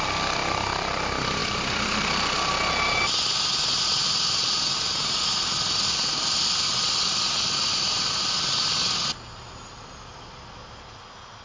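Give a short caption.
MD 902 Explorer medical helicopter approaching and landing: turbine whine and rotor noise.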